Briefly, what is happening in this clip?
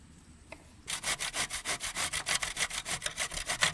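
Zucchini being grated on a stainless-steel box grater.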